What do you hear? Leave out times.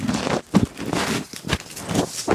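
Crunchy puffed snack chips bitten and chewed close to a small handheld microphone, a rapid run of crisp crunches.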